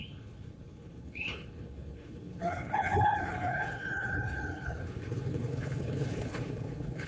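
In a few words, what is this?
rooster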